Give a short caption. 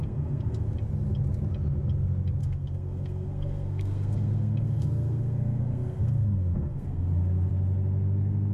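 Loud, low exhaust drone of a C7 Corvette Stingray's V8 with headers, a cam and a muffler-delete exhaust, heard from inside the cabin while cruising in Tour mode.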